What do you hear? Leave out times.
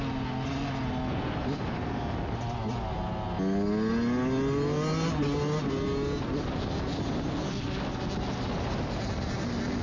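Yamaha YZ125 two-stroke dirt bike engines running hard under throttle at close range.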